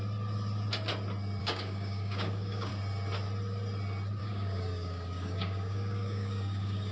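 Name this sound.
excavator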